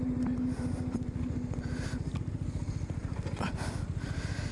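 Motorcycle engine idling with a fast, even beat. A steady hum rides above it and fades out about two seconds in.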